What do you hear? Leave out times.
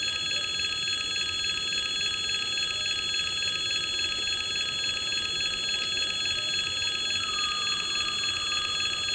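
Russian railway level crossing's warning alarm ringing steadily without a break, a high electric ring that signals an approaching train.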